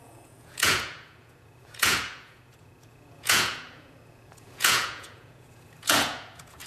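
Staple gun firing six times, about one shot every second and a quarter, driving staples through carpet along the edge of a stair step.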